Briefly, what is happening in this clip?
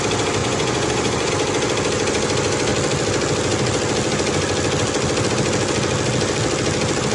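Multi-head Tajima industrial embroidery machine running steadily, its needles stitching a logo onto t-shirts with an even, fast mechanical rattle.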